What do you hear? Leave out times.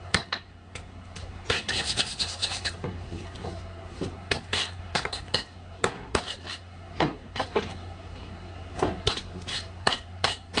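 Metal tongs clicking, knocking and scraping against a cooking pan as pieces of seasoned raw meat are turned and moved, over a steady low hum.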